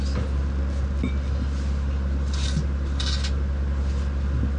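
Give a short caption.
Kitchen tongs and cooked chicken drumsticks set down on a ceramic plate: a few short clinks.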